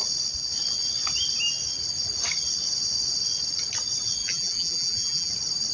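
A dense chorus of insects making a steady, high-pitched, finely pulsing trill, with a few faint clicks scattered through it.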